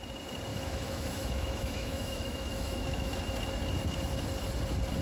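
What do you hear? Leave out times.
English Electric Class 20 diesel locomotive running with a steady low rumble and a steady whine.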